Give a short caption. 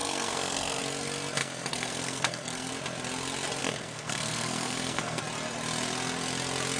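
Engines of stock riding lawn mowers running under throttle as they race, their pitch rising and falling.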